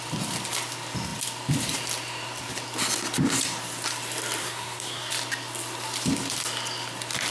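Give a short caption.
Small plastic and anti-static bags of LEDs crinkling and clicking as they are handled and dropped onto a pile, in irregular bursts. A steady low hum runs underneath.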